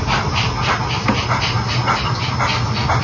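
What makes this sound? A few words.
model train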